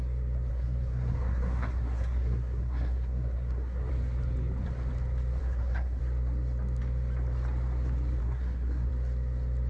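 A fishing party boat's engine running with a steady low drone, with a few light knocks over it.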